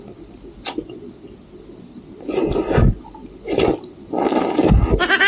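Biting into and chewing watermelon: three bursts about a second apart, the last the longest and loudest, after a single sharp click about half a second in.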